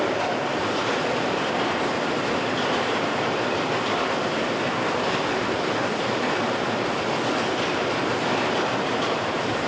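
HewSaw R200 sawmill line running: its chipper heads and circular saws processing small logs make a steady, dense noise.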